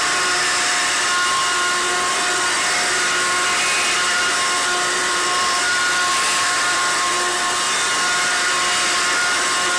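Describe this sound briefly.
Hoover Encore upright vacuum cleaner, fitted with a new belt, running with a steady motor whine.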